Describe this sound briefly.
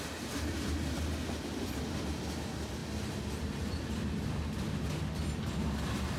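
Freight train cars rolling past at close range.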